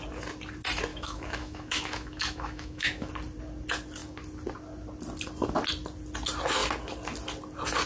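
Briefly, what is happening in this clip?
Close-miked eating of cooked crab: irregular crunches and cracks as the shell is broken apart by hand and bitten, with chewing between them, over a faint steady hum.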